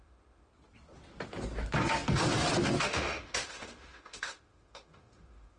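Duvet and bedding rustling loudly for about two seconds as someone moves in bed, followed by a few faint clicks and taps.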